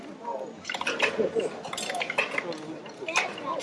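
A Rube Goldberg chain reaction machine at work: a run of sharp clicks and clinks from its wooden parts and balls, several close together about a second in and again near the end, over an indistinct murmur of onlookers' voices.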